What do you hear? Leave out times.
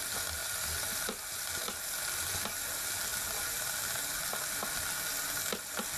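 Beef roast sizzling steadily as it browns in olive oil in an electric pressure cooker on browning mode. Over the sizzle, a knife chops garlic on a plastic cutting board in about a dozen irregular taps.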